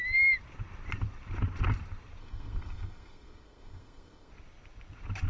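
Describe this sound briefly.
Mountain bike rolling down a rocky dirt singletrack, the tyres rumbling.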